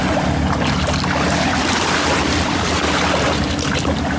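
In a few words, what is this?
boat engine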